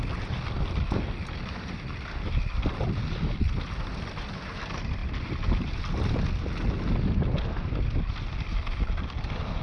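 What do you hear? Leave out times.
Mountain bike descending a dirt trail: wind rushing over the microphone over the rumble of the tyres, with frequent knocks and rattles from the bike.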